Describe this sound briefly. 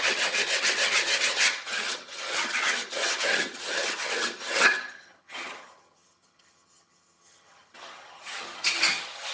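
Hand-sanding the corner joint of a wooden chair frame with a sanding sponge: runs of quick back-and-forth rubbing strokes with short pauses between them.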